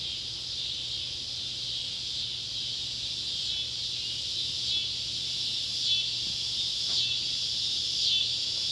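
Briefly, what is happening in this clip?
Scissor-grinder cicadas (Neotibicen pruinosus) and swamp cicadas (Neotibicen tibicen) calling in chorus as a steady high buzz.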